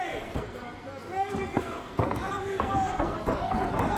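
Several voices shouting over one another, with a few sharp thuds as the fighters grapple against the cage and go down to the mat.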